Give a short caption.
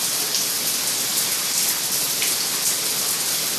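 Shower running: a steady hiss of water spraying and splashing in the bathtub, with a few faint drips.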